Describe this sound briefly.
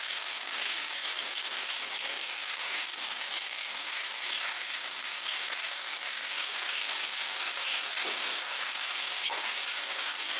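A chef's knife slicing through okra pods and tapping a plastic cutting board, a few scattered knife strikes over a steady hiss.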